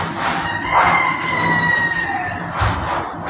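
Cloth rubbing on a window's glass and frame, with one drawn-out squeak that slowly falls in pitch from about half a second in. A soft thump follows about two and a half seconds in.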